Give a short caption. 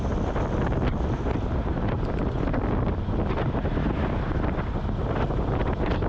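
Wind rushing over an action camera's microphone on a road bike moving at about 25 mph: a loud, steady rumble of buffeting air.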